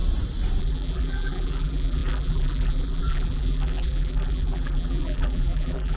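Chorus of cicadas droning as one steady, high, even buzz, over a constant low rumble, with a few faint short chirps.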